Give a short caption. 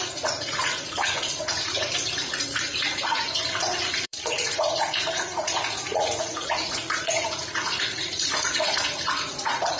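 Running water splashing and trickling steadily, a dense patter of small splashes.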